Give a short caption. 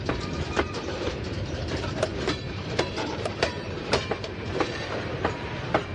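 Freight train of tank cars rolling past close by: a steady running noise with a dense, continuous stream of wheel clicks over the rail joints.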